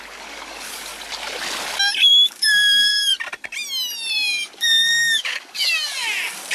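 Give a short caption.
Orca (killer whale) calls: a series of whistles and pulsed calls with upward and downward pitch glides, some wavering.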